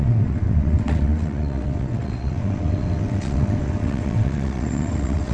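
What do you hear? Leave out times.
Inside a Scania/Higer Fencer F1 battery-electric bus while it drives: steady low road and tyre rumble with a faint constant hum from the drivetrain. A few brief clicks and rattles come from the body fittings.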